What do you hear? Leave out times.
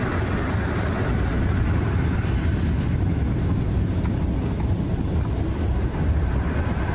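Heavy surf churning and breaking against a sea wall: a steady, deep rush of waves on a rough, stormy sea.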